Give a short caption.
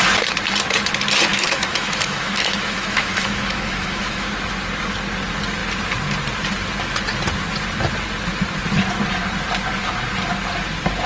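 Skim milk heating with onions and crab sticks in a frying pan, a steady low sizzle, while a wooden spoon stirs and scrapes through the sauce, with small clicks and one sharp knock against the pan.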